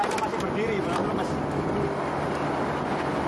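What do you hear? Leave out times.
A fishing boat's engine running steadily at sea, with scattered knocks on the boat and brief bits of voices.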